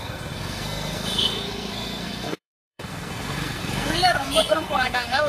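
Busy street traffic noise with a small engine running close by. About two and a half seconds in the sound drops out for a moment, and then a woman starts talking.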